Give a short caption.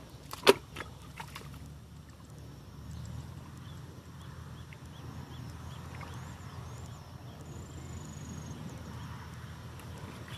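Hands sloshing and groping in shallow muddy water.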